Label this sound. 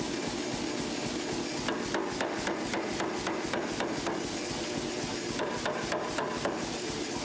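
power hammer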